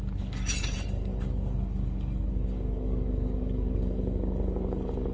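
Construction-site background: a steady motor hum, with a single sharp metallic clink about half a second in.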